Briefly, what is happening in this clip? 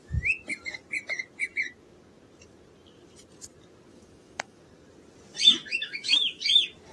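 Cockatiel chirping.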